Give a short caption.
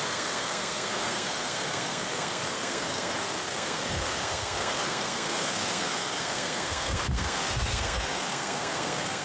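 A thin waterfall pouring off a rock overhang and splashing onto stones and into a shallow pool: a steady rushing hiss.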